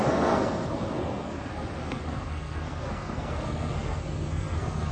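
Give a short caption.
Wind buffeting the microphone over open-water wash, with a steady low hum underneath like a boat's engine.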